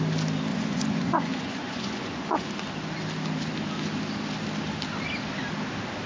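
Australian magpie giving two short, clipped clucking calls a little over a second apart, over a low steady hum that fades out early on.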